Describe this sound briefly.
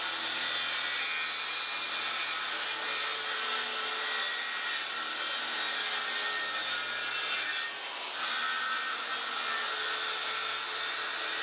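Corded circular saw cutting through an OSB sheet: a steady high motor whine under the noise of the blade chewing the board.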